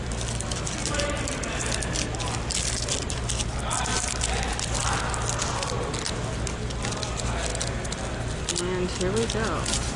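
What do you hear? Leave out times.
Foil wrapper of a Panini Select baseball card pack being peeled and torn open by hand: irregular crinkling and crackling of the foil throughout. A steady low hum and faint voices sit underneath.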